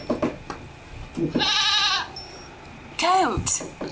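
Goat bleating: a wavering bleat about one and a half seconds in, then a shorter cry that falls in pitch near the end.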